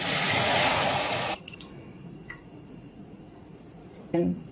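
Milk pouring from a glass bowl into a pan, a splashing rush of liquid that cuts off sharply about one and a half seconds in. A short soft knock near the end.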